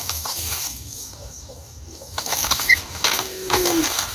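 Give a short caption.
Toy tractor with mud-caked wheels and a toy scarifier pushed by hand through wet clay soil: uneven scraping and crackling of the mud.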